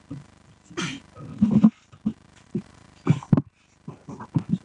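Short snatches of low, indistinct voices and breathy mouth noises picked up by a desk microphone, with no clear words. There are breathy hisses about a second in and past the three-second mark, and quick mumbled syllables near the end.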